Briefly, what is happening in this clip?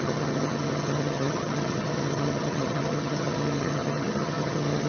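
Metal lathe running steadily with a hum from its motor and gears while a part is turned in a 5C collet.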